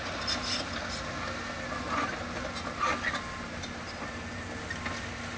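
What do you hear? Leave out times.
Diesel engines of an excavator and a crawler bulldozer running steadily as they work gravel, the engine note rising and falling with the load. A few sharp knocks of rock and steel stand out over the hum.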